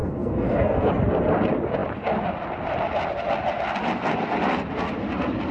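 Jet noise from a fighter aircraft in an airshow display flight: a loud, continuous engine rumble and roar that dips slightly about two seconds in and then swells again.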